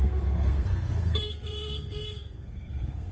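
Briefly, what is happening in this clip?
Vehicle horns honking in slow street traffic over the steady low rumble of a motor scooter riding through a waterlogged road.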